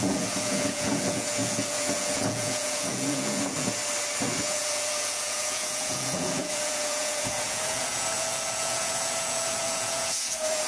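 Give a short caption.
YLW6263A wet/dry vacuum cleaner's brushed motor running with a steady whine.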